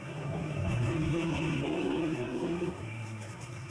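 A motor vehicle passing by, its engine growing louder, then fading over about three seconds.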